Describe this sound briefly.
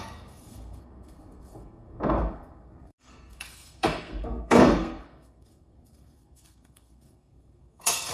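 Kitchen clatter.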